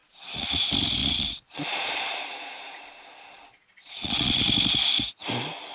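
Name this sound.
snoring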